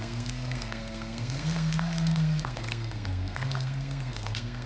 Adomynė, Lithuania, abandoned school
Abandoned school building. Waterdrops from the roof and chainsaw on the other side of the street
Panevėžio apskritis, Lietuva, 26 February 2022